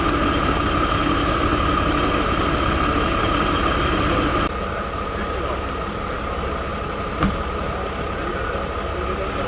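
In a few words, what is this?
fire engine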